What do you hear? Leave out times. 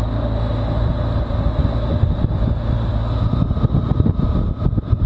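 BMW R1200GS flat-twin engine running at a steady cruising speed, with wind rushing over the camera microphone and road noise.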